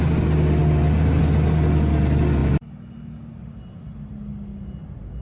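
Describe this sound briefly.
Tractor engine working under load, heard from inside the cab while it pushes and packs chopped maize silage on the clamp; the engine note rises and falls as the load changes.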